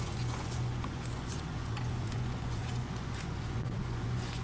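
Fillet knife working along a fish's backbone and through its rib bones, giving small clicks and crackles, over a steady low hum. One sharp knock about three and a half seconds in.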